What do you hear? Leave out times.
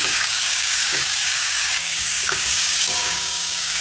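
Squid pieces sizzling in hot oil and fresh chili satay paste in a wok, stirred with a spatula that scrapes and taps the pan now and then.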